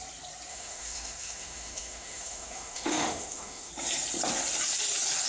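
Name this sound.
frying food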